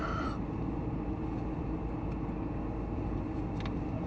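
A loud, breathy rush of air through a wide-open mouth, a sharp breath taken during a hold-your-breath challenge, cutting off about half a second in. It is followed by a steady low hum and rumble inside a car cabin.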